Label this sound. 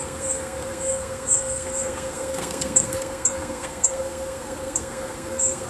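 songbird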